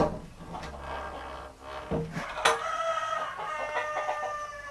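A rooster crowing: one long drawn-out call starting under three seconds in and sagging slightly in pitch as it ends.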